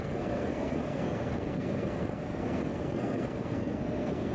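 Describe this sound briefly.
Vehicle engine running on the move, with steady road and wind rumble. The engine note shifts.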